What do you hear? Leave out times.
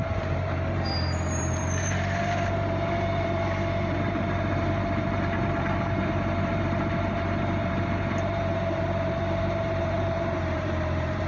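Tennant S20 rider sweeper running, its engine note steady while it drives and sweeps.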